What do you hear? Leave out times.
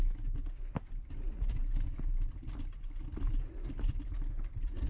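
Footsteps and scuffs of walking uphill on a dirt trail, with a constant, uneven low rumble of wind and handling noise on the body-worn camera's microphone.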